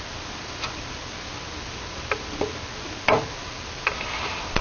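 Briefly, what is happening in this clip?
Handling noise.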